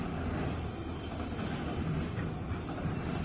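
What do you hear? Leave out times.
A long string of autorack freight cars rolling past close by: a steady rumble of wheels on rail with a running clickety-clack of wheel clicks.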